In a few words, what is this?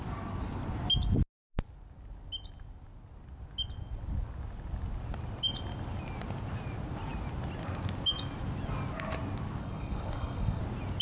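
animal call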